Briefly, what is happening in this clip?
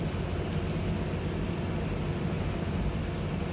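Steady drone of a bus engine and road noise from inside a moving bus.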